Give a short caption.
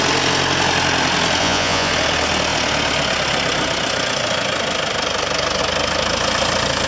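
MAN AS440A tractor's diesel engine running as the tractor pulls away and drives by, its pitch rising and falling with the throttle.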